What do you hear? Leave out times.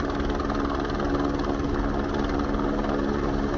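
A steady, unchanging mechanical drone, like an engine running at constant speed.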